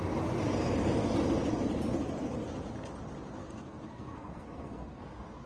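A vehicle passing on the highway: tyre and road noise swells to a peak about a second in, then fades away.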